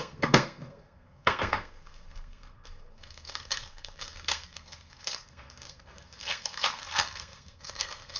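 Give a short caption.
Hockey card pack wrappers crinkling and tearing as the packs are handled and ripped open, in irregular crackles and rips, with some knocks from the metal tin being handled.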